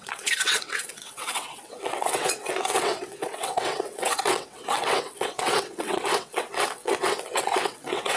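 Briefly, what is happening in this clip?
Mouthfuls of frosty shaved ice being bitten and chewed: a dense, steady run of crisp crunches.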